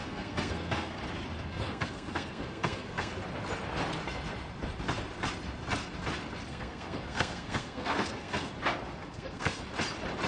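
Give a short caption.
Freight train of tank cars and open gondola wagons rolling past, a continuous rumble with the wheels clicking over and over across the rail joints.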